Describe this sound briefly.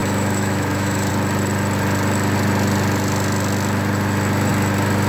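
The 149cc engine of a brand-new Lawn-Boy 17732 push mower starts for the first time, freshly oiled and fuelled.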